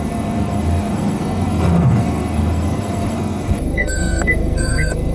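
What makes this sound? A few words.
car warning alarm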